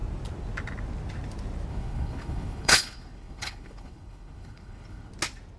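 M14 rifle handled crisply during a guard's rifle inspection: one very loud, sharp clack about two and a half seconds in, then two smaller clacks.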